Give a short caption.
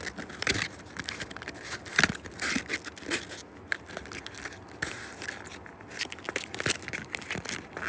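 Foil booster packs crinkling and rustling against each other and the cardboard box as fingers work at them, in irregular crackles and short clicks. The packs are jammed tight in the box and will not come out.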